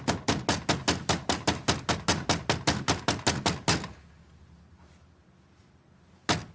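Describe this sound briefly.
A fist knocking hard on a front door.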